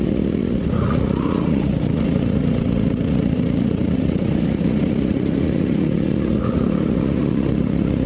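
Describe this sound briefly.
Briggs & Stratton LO206 four-stroke single-cylinder kart engine at racing revs, heard onboard over the other karts' engines. Its pitch drops several times as it slows for corners and climbs again as it accelerates out.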